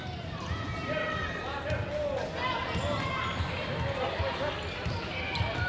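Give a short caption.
Many overlapping voices of players and spectators chattering in an indoor sports hall, with a basketball bouncing and thudding on the hardwood court.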